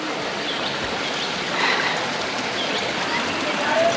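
Steady rushing of a shallow river flowing through a gorge, with faint voices in the distance.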